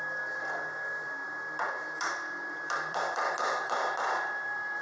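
Hammer tapping a small fabricated sheet-metal box patch into a cut-out in a classic Mini's inner wing to seat it flush: about eight sharp taps at uneven spacing, starting about two seconds in.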